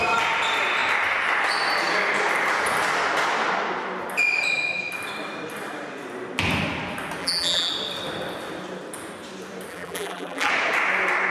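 Celluloid or plastic table tennis balls clicking and pinging off bats and tabletops in rallies at several tables in a large hall, with many irregular clicks overlapping.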